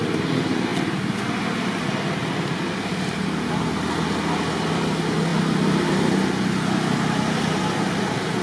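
Steady low background rumble, swelling slightly about two-thirds of the way through.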